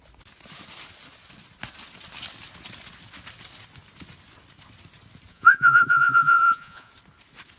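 A person whistling one loud, close, warbling note that lasts about a second, starting with a quick upward flick in pitch.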